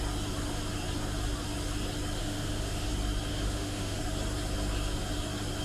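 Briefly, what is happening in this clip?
An engine running steadily.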